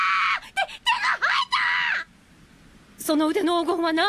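Anime voice acting: a girl screams in one long high cry, then in several shorter shrieks. After a short lull, a lower, wavering yell begins near the end.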